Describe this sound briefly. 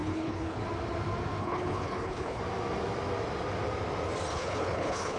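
MTR Island Line metro train pulling out and gathering speed, heard inside the car: a steady rumble of wheels on track, and the traction motors whining in thin tones that climb slowly in pitch as the train accelerates.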